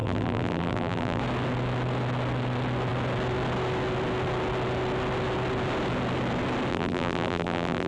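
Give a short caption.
Motor and propeller of a radio-controlled float Cessna 182 model running loud and steady as picked up by its onboard camera, over a constant rushing noise.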